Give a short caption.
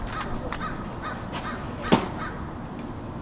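Crows cawing: a series of short, faint caws.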